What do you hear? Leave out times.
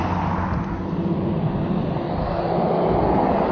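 Road traffic going by on a bridge.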